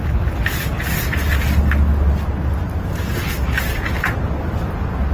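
Gloved hand stirring and mixing soil in a plastic bucket: faint scattered rustling and scraping, with one sharp click about four seconds in, over a low steady rumble.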